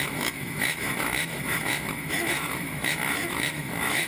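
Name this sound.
motocross bike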